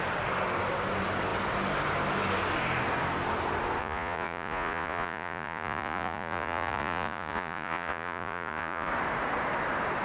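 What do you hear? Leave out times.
City street ambience.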